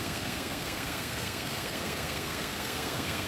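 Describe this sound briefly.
Rain-swollen creek rushing over rapids.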